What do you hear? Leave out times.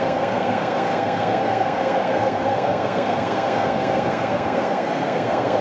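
A Bombardier T1 subway car running at speed, heard from inside the cabin: steady wheel-on-rail running noise with a constant hum, unchanging in level.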